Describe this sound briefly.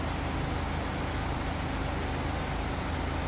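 Steady rushing of water pouring from spouts into a trout holding tank, with a low hum underneath.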